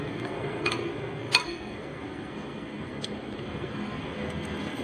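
A metal spoon clinking against a ceramic soup bowl three times, the sharpest clink about one and a half seconds in, over steady background noise.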